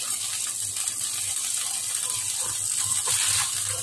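Marinated meat sizzling on the wire rack of an electric grill over glowing heating elements, a steady hiss with a brief louder burst about three seconds in.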